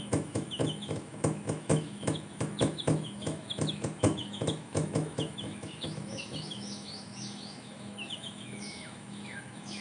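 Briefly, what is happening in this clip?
Baby chicks peeping: a long run of faint, short, high cheeps.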